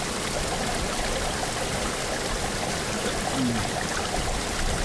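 Steady rush of a fast-flowing mountain river over rocks.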